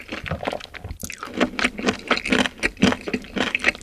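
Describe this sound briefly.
Close-miked eating.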